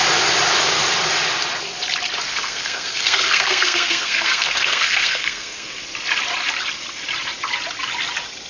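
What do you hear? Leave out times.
Milk being poured into a large aluminium pan, in a few long pours.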